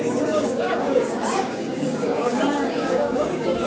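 A room full of people praying aloud all at once, many overlapping voices in a steady babble.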